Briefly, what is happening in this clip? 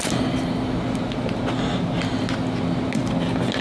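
King crab leg shell handled and broken apart by hand.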